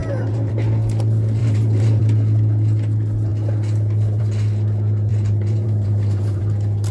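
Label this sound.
rooster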